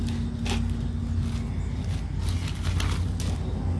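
A few faint, brief rustles of a thin plastic bag being handled, over a steady low hum.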